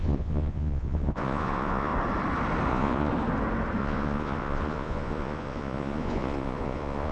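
Wind buffeting the microphone of a camera mounted on a moving bicycle, a low uneven rumble. About one and a half seconds in it changes abruptly to a steadier, higher rushing noise.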